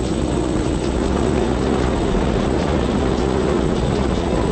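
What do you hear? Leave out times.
Electric RC glider's motor and propeller running under power, a steady hum with a held tone, mixed with wind rushing over the onboard camera.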